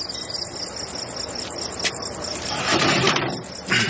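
Crickets chirping steadily in a regular rhythm, with a single click about two seconds in and a short rustle of movement about three seconds in.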